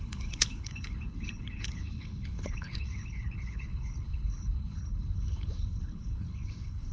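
Outdoor ambience: wind rumbling on the microphone, with small birds chirping and a steady high insect trill. A single sharp click comes about half a second in.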